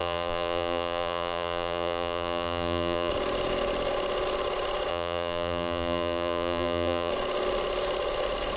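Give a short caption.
Small DC electric water pump running with a steady, even whine, pumping water through a clear plastic tube.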